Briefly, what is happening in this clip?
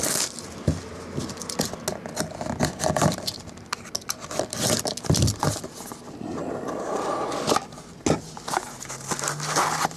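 A sealed trading-card box being opened by hand: wrapping rustling and tearing, a folding knife slitting the box's seal sticker, and cardboard and hard plastic card holders scraping and clicking as the lid comes off and the cards are lifted out.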